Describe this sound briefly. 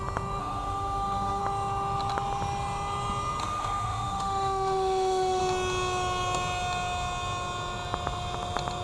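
RC Icon A5 model seaplane's electric motor and propeller whining steadily in flight, the pitch wavering slowly with throttle.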